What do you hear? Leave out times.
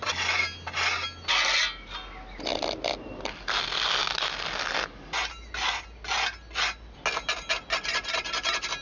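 A flat metal hand scraper shaving dry cob (clay and sand earthen plaster) off a statue's surface in quick repeated strokes, in runs with short pauses.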